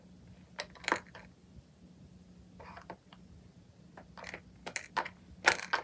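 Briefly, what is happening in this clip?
Hard plastic treat puzzle toy clicking and clacking irregularly as a cat nudges and paws at its sliding covers to get at treats.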